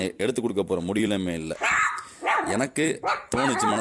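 Kanni puppies barking in short, high calls, mixed with a person talking.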